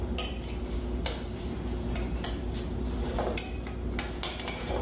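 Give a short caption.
Metal spoon stirring sautéing onion, garlic and chopped bell peppers in butter in a stainless steel pan, with irregular clinks and scrapes against the pan over the sizzle of the vegetables.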